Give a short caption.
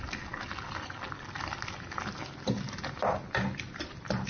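Wooden spatula knocking and scraping as thick ground coconut paste is tipped from a steel mixer jar into a pan of curry, over the soft bubbling of the curry simmering on low heat. Three sharp knocks.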